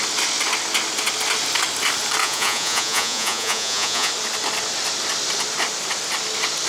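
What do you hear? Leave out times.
Paso Fino filly's hooves striking gravel footing as she moves on the lunge line: a quick, irregular patter of light clicks, over a steady high insect drone.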